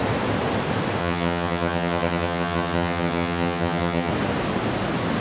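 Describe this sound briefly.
Steady, loud rushing water, an even unbroken wash of sound.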